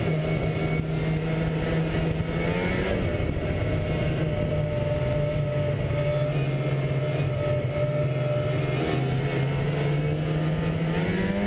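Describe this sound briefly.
Ski-Doo MXZ 380 two-stroke snowmobile engine running at trail speed.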